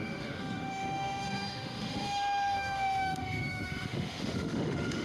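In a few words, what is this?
ducted fan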